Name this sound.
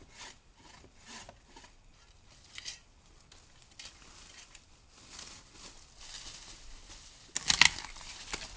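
hand saw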